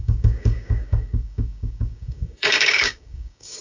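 Small ink pad dabbed rapidly against a clear stamp on an acrylic block: a run of soft taps, about six a second, stopping after about three and a half seconds. A louder brief scuffing sound comes about three seconds in, as the block is handled.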